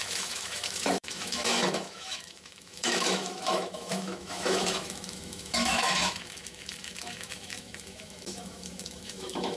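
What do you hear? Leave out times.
Thin rice batter for neer dosa hitting a hot, oiled dosa pan.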